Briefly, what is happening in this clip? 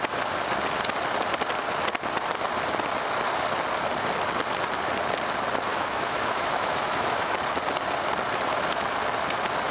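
Steady rush of wind over the microphone in the open cockpit of a Stearman biplane in flight, blended with the drone of its radial engine.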